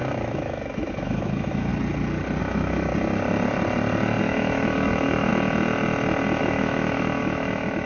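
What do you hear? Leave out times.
Yamaha 2.5 hp four-stroke outboard being pull-started. A first pull of the starter cord doesn't catch.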